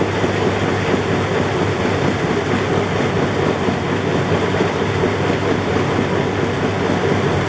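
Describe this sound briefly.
Philips SlimStar HN3156 washing machine running with its back panel off: the belt-driven drum and its pulley turning, a loud, steady mechanical running noise that does not change.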